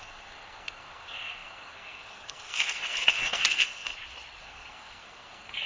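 Bald eagle chattering: a rapid run of high, piping notes about three seconds in, lasting about a second, with a single short call before it and another near the end.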